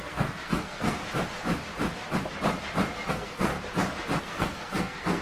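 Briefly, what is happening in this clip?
Reading & Northern steam locomotive 425 working its train.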